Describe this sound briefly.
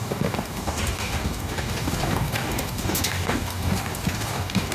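Hoofbeats of a horse galloping on soft arena dirt and turning around barrels: irregular dull thuds and scuffs.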